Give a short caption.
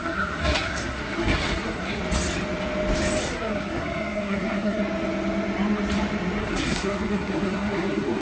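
Battery-electric transit bus under way, heard from inside.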